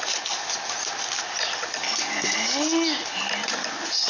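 Hands rubbing colour into a small paper journal page: light scratching and rubbing with many small ticks. A short hummed voice sound rises and falls about three seconds in.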